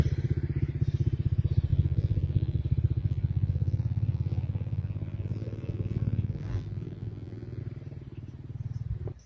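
An engine running with a fast, even low pulse. It starts abruptly just after the start and cuts off shortly before the end.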